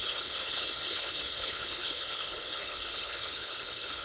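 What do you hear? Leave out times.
Brazing torch flame hissing steadily as it heats a copper refrigerant-line joint, brazing over a refrigerant leak.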